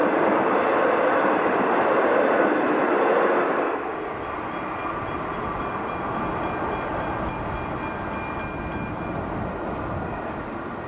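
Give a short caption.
V/Line passenger carriages rolling past close by at speed, a loud, dense rumble of wheels on rail.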